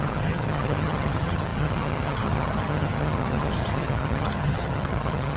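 The small rattles inside a red lipless crankbait clatter in short irregular bursts as the lure is handled, over wind buffeting the microphone.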